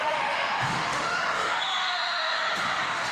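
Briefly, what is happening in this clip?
Indoor volleyball rally: the ball being struck and players moving on the court amid continuous voices and shouting from players and spectators.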